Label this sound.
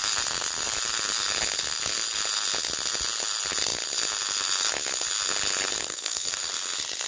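MIG welder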